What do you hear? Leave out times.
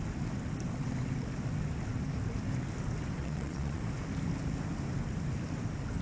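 Steady rush of river water running over rocks, an even noise with a low hum underneath.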